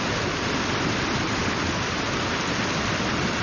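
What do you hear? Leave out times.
Mountain stream rushing over rocks and small falls: a loud, steady rush of water.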